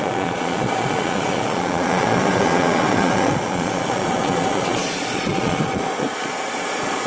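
Walk-in freezer's refrigeration condensing unit (compressor and condenser fans) running just after start-up: a steady hum with a thin whine over it. About five seconds in the sound shifts, which the installer takes for the compressor unloading.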